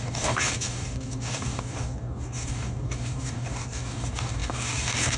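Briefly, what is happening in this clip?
Paper dollar bills rustling and crinkling as a stack is counted through by hand, in a series of short flicks.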